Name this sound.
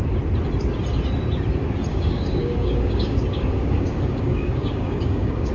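birds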